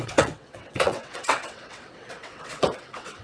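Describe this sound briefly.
Kittens scampering and playing on a hardwood floor: quick patters of paws and thumps of jumps and landings, coming in four short flurries.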